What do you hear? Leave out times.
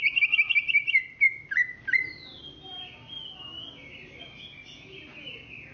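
Cucak ijo (greater green leafbird) singing.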